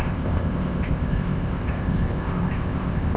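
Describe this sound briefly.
Steady low hum and rumble with a faint steady tone, over scattered light clicks and rattles from handling fishing tackle on a kayak.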